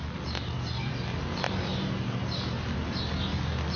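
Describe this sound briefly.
Room-and-street ambience fading in.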